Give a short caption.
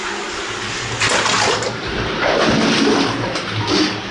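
Footsteps splashing through shallow water on the floor of an old mine tunnel, over a steady sound of running water.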